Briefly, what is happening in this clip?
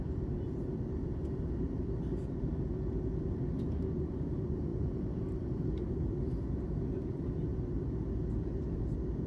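Steady low rumble inside the cabin of an Airbus A330 with its engines running, even in level throughout.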